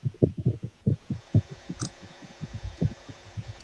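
Soft, muffled low taps, several a second and irregular, over a faint steady hum: typing on a computer keyboard.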